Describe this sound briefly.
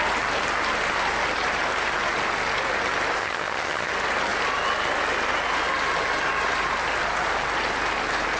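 Large theatre audience applauding a curtain call, with a few voices faintly over it.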